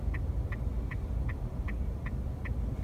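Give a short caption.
City traffic heard from inside a car held at a crossing: a steady low rumble of cars and scooters.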